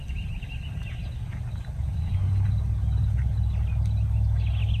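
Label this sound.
horse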